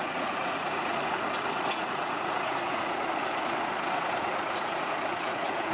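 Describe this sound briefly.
A tractor engine running steadily while it pulls a Kartar straw baler that is picking up paddy straw.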